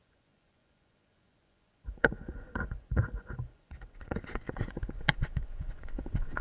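Muffled knocking and rubbing close to the camera, with a low rumble and a few sharp clicks, lasting about five seconds from two seconds in and then stopping abruptly.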